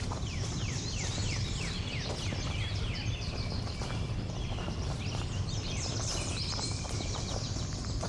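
A springtime chorus of several songbirds chirping together, many quick falling notes overlapping one another, over a low steady background rumble.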